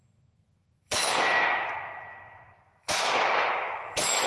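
Glock 17 9mm pistol firing steel-cased rounds: three single shots, the first about a second in, the second two seconds later and the third a second after that. Each shot is followed by a long fading echo.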